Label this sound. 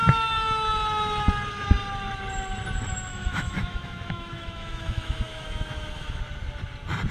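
siren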